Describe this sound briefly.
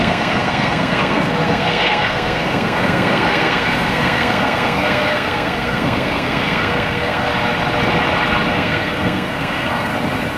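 Trauma helicopter flying, its rotor chop and turbine running steadily and loudly.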